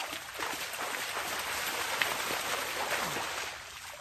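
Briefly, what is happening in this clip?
Shallow seawater being scooped and splashed up by hand, falling back into the water in a dense, rain-like patter.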